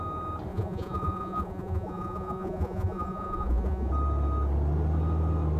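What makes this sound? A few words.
wheel loader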